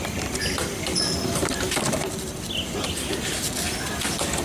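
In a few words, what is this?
dove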